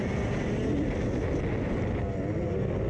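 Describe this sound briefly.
2001 Honda CR250 motocross bike's two-stroke single-cylinder engine being ridden hard on a practice lap, its pitch rising and falling over and over as the throttle is opened and shut through the gears.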